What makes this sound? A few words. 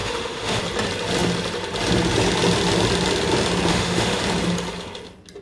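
sewing machine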